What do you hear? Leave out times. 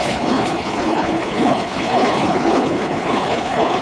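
Loaded container flat wagons of a freight train rolling past on a curve, with a running rumble and wheel clatter and a steady, continuous wheel squeal.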